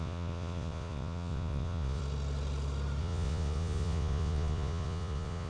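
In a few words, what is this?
excavator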